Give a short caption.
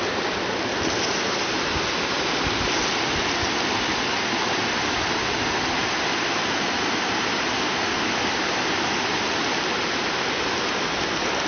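Steady rush of a rocky creek running over stones below.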